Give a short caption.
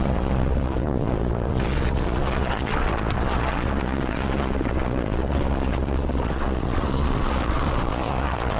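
Helicopter rotor and engine noise, steady and loud, mixed with wind rushing over the microphone in hissing gusts that swell and fade.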